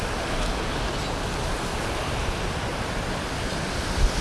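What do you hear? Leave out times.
Ocean surf washing onto a sandy beach, a steady rush.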